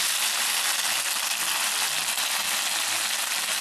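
Thin slices of frozen pork belly sizzling steadily as they grill, a constant hiss of fat frying.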